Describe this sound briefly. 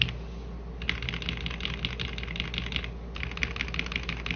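Gerald65 custom mechanical keyboard with an acrylic case and plate and lubed linear switches (Tecsee Blue Velvet on the alphas, Gateron Red Ink V2 on the modifiers), with the board sitting on a bare desk.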